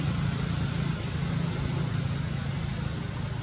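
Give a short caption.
Steady low rumble of a motor vehicle running.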